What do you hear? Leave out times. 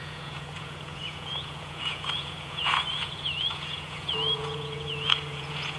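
Small birds chirping and calling, many short high chirps and quick sweeping notes.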